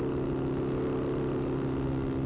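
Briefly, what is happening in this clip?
Motorcycle engine running at a steady cruising speed, with road and wind noise.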